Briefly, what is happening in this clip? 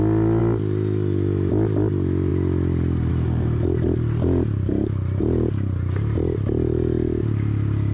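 Kawasaki KLX110R pit bike's small four-stroke single with a Big Gun EVO full exhaust, ridden under throttle: the engine note climbs and drops repeatedly as it is revved and shifted through the gears.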